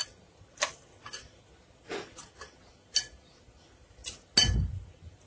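Pieces of raw beef being dropped by hand into an aluminium pressure cooker: a scatter of light taps and clinks against the pot, with a louder thump about four and a half seconds in.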